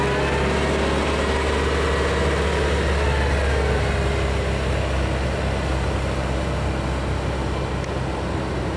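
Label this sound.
wheel loader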